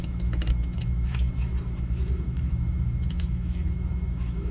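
Small pointed craft scissors snipping around a paper flower cutout: a run of short, quiet snips at uneven intervals, over a low steady hum.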